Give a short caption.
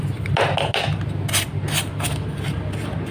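Plastic vacuum-cleaner filter parts being handled, with scattered clicks and knocks as a cylindrical pleated filter is pulled from its mesh housing.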